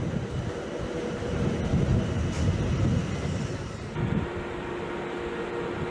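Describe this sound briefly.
Old electric locomotive running past on the track, a rumbling rail noise.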